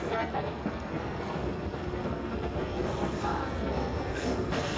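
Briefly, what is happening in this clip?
Electric trolley car running along its track, heard from inside the car.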